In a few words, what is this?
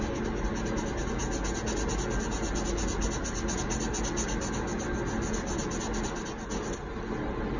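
marker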